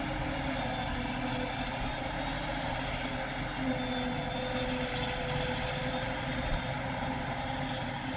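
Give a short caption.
Claas Jaguar self-propelled forage harvester running under load while chopping grass, a steady engine and chopper drone, with the tractor pulling the chaff trailer running alongside. The drone grows slightly fainter as the machines move away.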